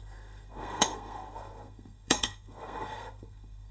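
A metal spoon stirring a yogurt-dressed fruit salad in a plate: soft, wet stirring noise in two swells, with the spoon clinking against the plate about a second in and twice in quick succession a little past two seconds.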